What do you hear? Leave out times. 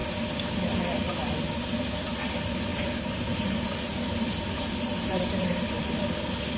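Steady sizzle of food frying in a pan, with a few light clicks.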